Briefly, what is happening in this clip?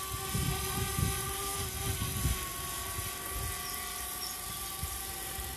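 DJI Spark quadcopter's motors and propellers whining steadily in several tones at once.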